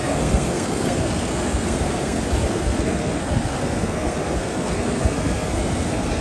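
Muddy floodwater rushing past in a fast torrent, a steady, even rush of water with no letup.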